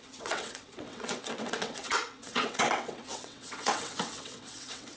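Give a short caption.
Hands handling wiring, plastic parts and a seat on a motorcycle.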